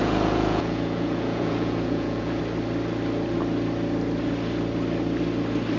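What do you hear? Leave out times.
Small yacht's outboard motor running steadily under way, with water and wind noise over it.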